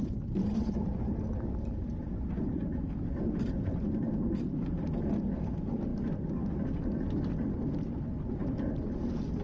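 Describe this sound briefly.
Wind rumbling steadily on the microphone while an Albin Vega sailboat heels under sail, its hull rushing through the water.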